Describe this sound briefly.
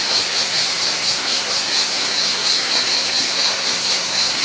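Water spilling steadily over a low stone weir into a stream, under a loud, even, fast-pulsing insect chirring.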